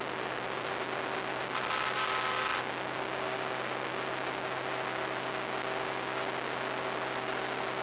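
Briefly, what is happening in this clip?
Motorcycle running at a steady highway speed of about 145 km/h, its engine holding one note under heavy wind rush.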